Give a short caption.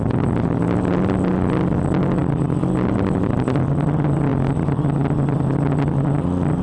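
DJI Phantom quadcopter's motors and propellers buzzing close to the onboard camera, a low multi-toned hum that drifts up and down in pitch as the throttle changes, with a thin steady high whine and air rushing over the microphone.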